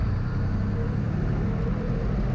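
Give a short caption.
Cat D6T LGP crawler dozer's diesel engine running steadily under load as the blade pushes a load of dirt.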